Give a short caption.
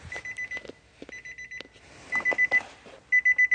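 2010 Infiniti G37's interior warning chime beeping.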